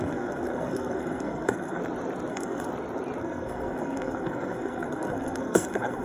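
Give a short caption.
Pot of upo (bottle gourd) and pork in broth simmering with a steady bubbling hiss.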